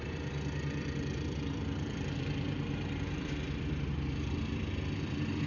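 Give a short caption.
A steady engine hum, as of an idle, holding several constant low tones under an even hiss, with no thunder clap.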